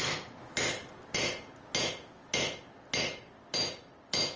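Hammer driving a 1-inch hot chisel through red-hot steel plate on the anvil to cut a slit: eight even blows, about one every 0.6 seconds, each with a short metallic ring.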